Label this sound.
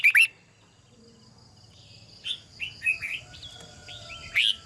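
bulbul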